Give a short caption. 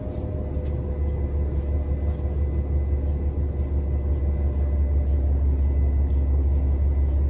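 Cabin sound of a New Flyer XDE60 diesel-electric hybrid articulated bus running.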